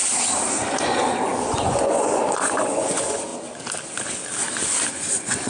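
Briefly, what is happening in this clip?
Footsteps and shuffling on gravelly dirt, with scattered small clicks and rustles.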